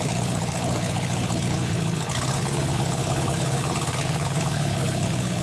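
Air-cooled inline four-cylinder engine of a vintage Ace motorcycle running steadily at idle, with a slight change in its tone about one and a half seconds in.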